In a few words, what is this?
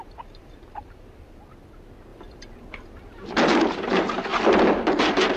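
chicken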